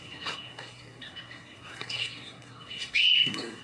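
Cardboard box packaging being handled, with light rustles and taps, and one short, loud high squeak about two and a half seconds in.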